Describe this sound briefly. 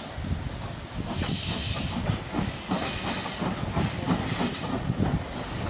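A small saddle-tank steam locomotive runs slowly past with a low rumble.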